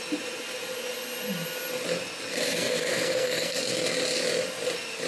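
Electric hand mixer running, its beaters creaming butter, brown sugar and peanut butter into a cookie dough in a plastic bowl: a steady motor whine, with the churning of the beaters getting louder for a couple of seconds about halfway through.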